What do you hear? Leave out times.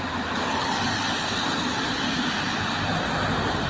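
Alexander Dennis Enviro200 single-deck diesel bus idling at a stop.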